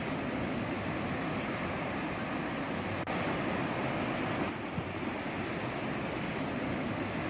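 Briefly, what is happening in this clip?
Ocean surf washing onto a shore in a continuous, even rush of waves.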